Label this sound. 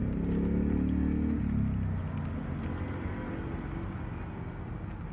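motor vehicle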